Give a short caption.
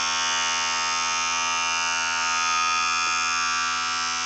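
Vibrating-toothbrush motor buzzing steadily inside a foil-tray boat afloat, run from a nearly flat 9-volt battery.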